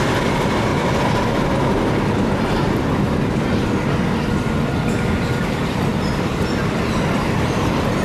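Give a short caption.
Rubber-tyred Montreal Metro train pulling out of the station.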